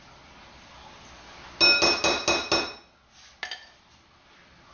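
A quick run of about six ringing clinks of kitchenware knocked against the rim of a mixing bowl about two seconds in, knocking the last of the batter off, followed by one fainter click.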